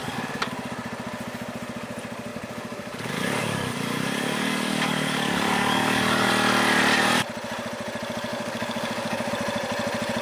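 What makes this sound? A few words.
motorcycle engine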